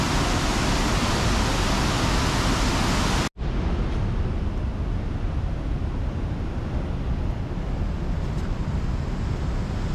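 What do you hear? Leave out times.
Spring-runoff floodwater rushing over a reservoir spillway and down sandstone waterfalls: a loud, steady rush.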